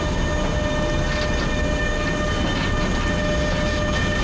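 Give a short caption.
Freight train of covered intermodal wagons, hauled by an electric locomotive, rolling past with a low rumble and several steady high-pitched wheel squeals.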